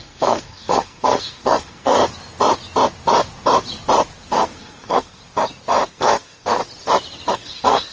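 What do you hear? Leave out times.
European hedgehog eating from a bowl.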